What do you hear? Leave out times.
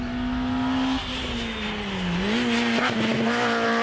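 Rally cars at full throttle passing one after another, each engine revving up and dropping back with its gear changes, with abrupt changes where one car gives way to the next.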